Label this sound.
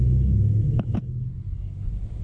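hand tools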